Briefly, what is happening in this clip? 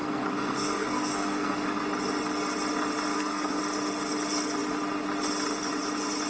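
Warco WM180 bench lathe running at speed, a steady whine from its motor and drive.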